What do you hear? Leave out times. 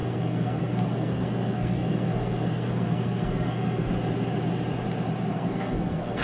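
Power XL air fryer running a cooking cycle: its fan motor gives a steady low hum over an even rush of air.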